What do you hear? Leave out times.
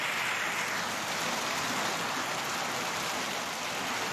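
Hail pelting down on the ground, a dense crackling patter of many hailstones striking at once.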